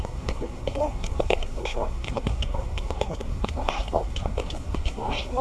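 Cat eating from a metal bowl: a quick, irregular run of small chewing clicks and smacks.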